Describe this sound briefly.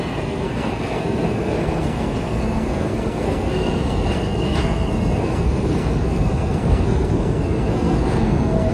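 New York City subway train running on the track.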